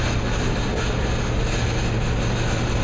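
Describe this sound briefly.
Steady background room noise: a constant low hum with an even hiss, with no distinct event.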